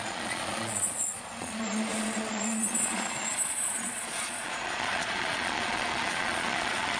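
Crane Carrier Company garbage truck's diesel engine running as the truck pulls up and stops, with a high-pitched air-brake sound from about half a second in that lasts several seconds.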